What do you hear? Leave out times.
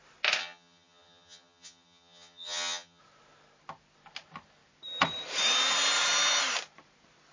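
Cordless drill-driver unscrewing a subwoofer woofer's mounting screws.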